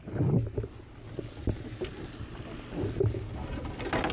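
Handling noise from a spinning rod and reel worked right next to a body-worn camera's microphone while a crappie is reeled in: scattered knocks and rubbing, the loudest knock about two and a half seconds in, and a brief rustle near the end.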